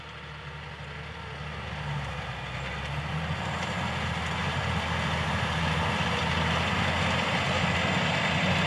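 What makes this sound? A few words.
tractor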